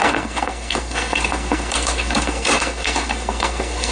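Plastic packaging being opened by hand: irregular crinkling and small clicks as the wrapping of a microphone pop filter is pulled apart.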